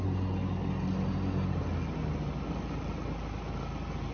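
Riding lawn mower engine running steadily while mowing, its low hum easing slightly about two seconds in.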